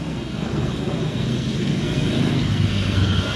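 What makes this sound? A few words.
vehicle engine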